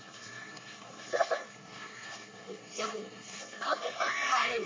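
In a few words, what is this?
children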